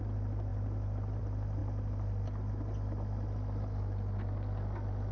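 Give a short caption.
Doosan mini excavator's diesel engine running steadily as it digs into an earth bank, a loud low drone that holds the same pitch throughout, with a few faint clicks scattered over it.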